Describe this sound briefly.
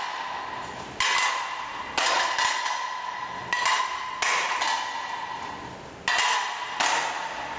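A self-balancing scooter (hoverboard) frame stamped on over and over with a shoe while wedged against a step edge, in a strength test of the frame.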